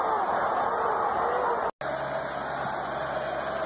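Stadium crowd noise, a steady din of many voices, broken by a sudden instant of silence about two seconds in where the footage is spliced.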